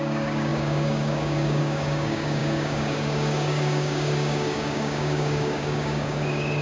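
Steady rush of a large volume of water: a whirlpool draining through the centre of an acrylic bowl and falling two stories into a pool. Steady low tones sit under the rush.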